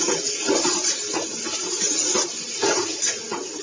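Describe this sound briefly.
A spoon stirring drumstick pieces and tomato-onion masala in a metal kadai, scraping and knocking against the pan at irregular intervals over a light sizzle.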